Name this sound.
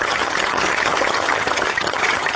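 applause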